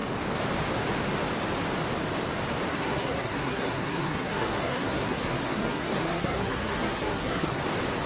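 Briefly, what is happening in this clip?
Steady rush of falling water from a waterfall: an even wash of water noise that holds the same level throughout.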